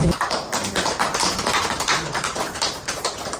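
Footsteps of several people walking on a hard floor: a quick run of light taps and clicks. A voice is heard briefly at the start.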